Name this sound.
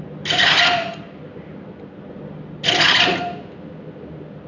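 servo motor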